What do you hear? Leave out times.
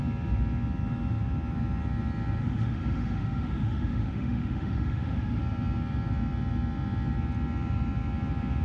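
Boeing 737-800's CFM56-7B turbofan engines at takeoff thrust, heard from the cabin over the wing: a steady engine roar with several steady high whining tones above it, as the jet rolls down the runway, lifts off and climbs.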